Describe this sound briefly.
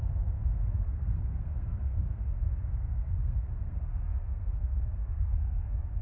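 A WestJet Boeing 737-700's CFM56 jet engines running as the airliner rolls along the runway: a loud, steady, low rumble with a noisy hiss above it.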